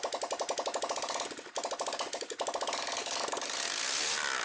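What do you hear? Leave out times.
Single-cylinder four-stroke engine of a BSE J1 supermoto running just after a top-end rebuild, firing in a rapid, even beat.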